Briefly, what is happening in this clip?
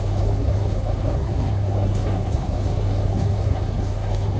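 Front-loading washing machine in its wash cycle, the drum tumbling laundry through water. Water sloshes over a steady low hum.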